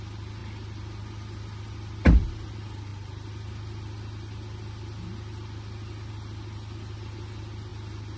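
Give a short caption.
SUV engine idling steadily.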